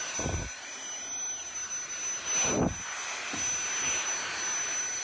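Dyson cordless stick vacuum running steadily with a high whine, with two dull thuds, about half a second in and about three seconds in.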